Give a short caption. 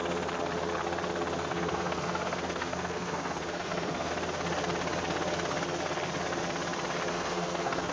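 Helicopter flying overhead: a loud, steady rotor and engine noise with a constant hum underneath.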